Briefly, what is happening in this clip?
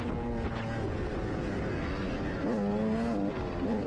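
Dirt bike engine being ridden off-road, the revs rising and falling with throttle and holding steady for stretches in between.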